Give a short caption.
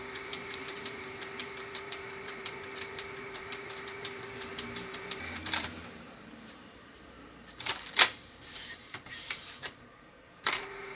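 Canon iP2770 inkjet printer running a test print.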